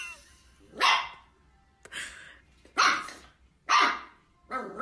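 Small puppy barking at its own reflection in a mirror: five short, sharp barks, about one a second.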